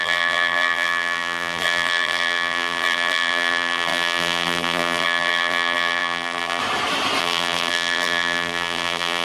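A 6FT-PH corn cleaning and grinding machine running: a steady, high-pitched mechanical whine with a noisy rush beneath it. The sound jumps abruptly in level a few times.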